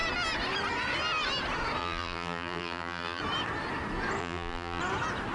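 Seabird breeding colony chorus: many birds calling at once in short, nasal, overlapping calls with no pause.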